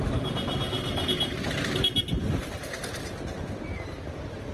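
Vehicle horns honking over steady traffic rumble. A high-pitched horn sounds in the first second and a half and again briefly about two seconds in.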